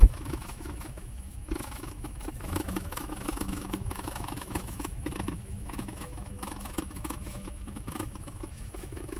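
Fine scenery dirt being shaken through a small handheld round sifter, a faint patter of grains and small ticks against the mesh. A single low thump just after it begins.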